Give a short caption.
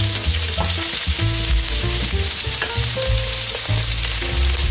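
Oil sizzling in a nonstick frying pan as shredded cabbage and beaten egg fry into a cabbage pancake, with chopsticks clicking and scraping as the cabbage is spread.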